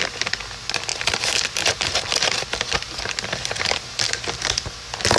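Plastic bag of broccoli crowns crinkling as it is handled and opened, with scattered crackles throughout and a louder rustle near the end.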